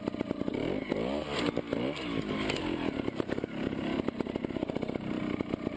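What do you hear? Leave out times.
Trials motorcycle engine running at low revs as the bike picks its way over rocks.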